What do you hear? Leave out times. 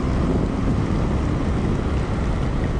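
Steady wind noise buffeting the microphone: a low, even rumble with no breaks.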